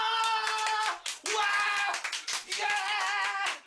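A man shouting three long, drawn-out "yaaa!" cries in a high voice while clapping his hands quickly and repeatedly.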